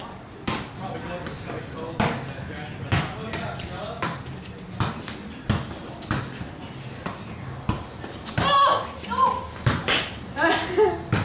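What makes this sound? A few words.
ball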